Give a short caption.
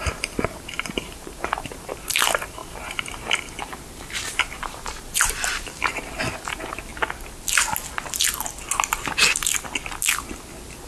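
Close-miked eating of whipped-cream chocolate sponge cake: soft, wet chewing and mouth sounds broken by many sharp clicks.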